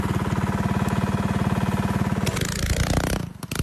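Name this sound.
go-kart engine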